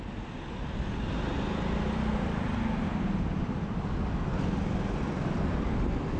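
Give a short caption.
Busy city-road traffic.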